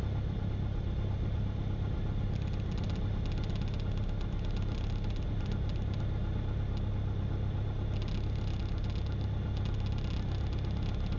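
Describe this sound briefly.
Cessna 172R's four-cylinder Lycoming engine and propeller at taxi idle, heard inside the cabin as a steady low drone.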